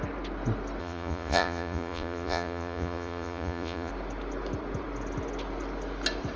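Metal ladle scooping thick soup in a pan and tapping against the pan and a ceramic bowl: a few light clinks, about one and a half seconds in, again a second later and near the end, over a faint regular ticking.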